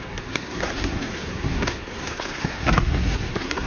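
Storm wind buffeting the microphone in a deep low rumble, with several short scrapes and crackles scattered through.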